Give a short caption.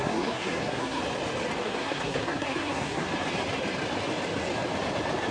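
Freight train's tank cars and open hopper wagons rolling past close by at speed: a steady rumble with clattering wheels on the rails.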